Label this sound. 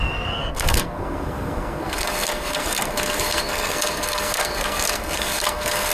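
clicking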